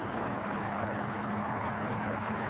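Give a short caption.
Steady roar of a Boeing 767's twin jet engines on approach with its landing gear down, with a faint steady hum underneath.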